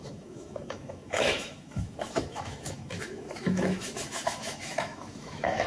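Cardboard packaging rubbing and sliding as an outer sleeve is worked off a small product box. There is one sharp scrape about one and a half seconds in, then scattered soft taps and rustles, busier near the end as the inner box is set down.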